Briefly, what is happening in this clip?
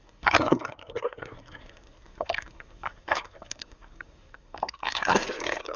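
Sea water splashing and sloshing close to the microphone in irregular bursts.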